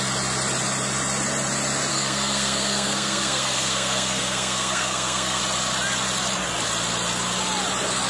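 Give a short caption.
Romanian-made farm tractors' diesel engines running hard under load in a tractor pulling challenge.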